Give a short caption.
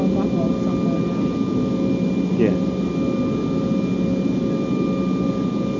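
Steady cabin noise of an Embraer 195 jet airliner heard from inside the cabin: its twin turbofan engines give an even rush with a constant low hum and fainter whines over it.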